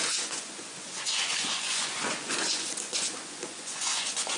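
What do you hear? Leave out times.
Book pages being turned and brushed by hand.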